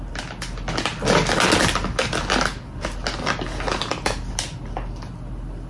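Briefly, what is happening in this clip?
Irregular light clicks and taps of hands working with food and utensils at a kitchen counter.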